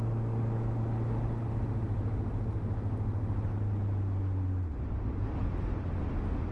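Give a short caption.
Honda CBF600 motorcycle's inline-four engine running under way, heard from the rider's seat. The engine note is steady.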